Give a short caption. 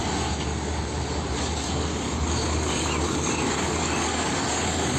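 Turbo-intercooled diesel tractor unit pulling a container semi-trailer past, its engine running with a steady low drone under continuous road and tyre noise.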